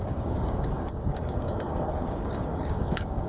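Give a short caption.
Scattered small metallic clicks and clinks of hands and a long pick tool working among parts in an engine bay, over a steady low rumble.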